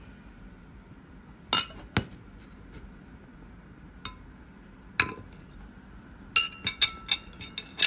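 Ceramic plates and a metal teaspoon clinking as they are handled and set down: two sharp clinks about two seconds in, a couple of faint taps, then a quick run of ringing clinks near the end.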